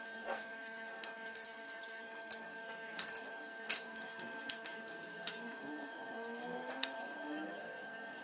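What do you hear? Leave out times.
Light metallic clicks and taps from hand tools working on a motorcycle battery's terminal bolts, coming at irregular intervals, over a faint steady hum.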